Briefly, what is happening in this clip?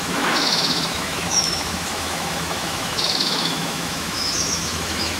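Wild birds calling in forest.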